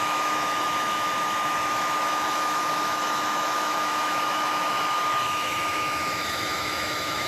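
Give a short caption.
Hair dryer blowing steadily, a rushing air noise with a constant high whine, aimed at a vinyl sticker to heat and soften its adhesive for peeling.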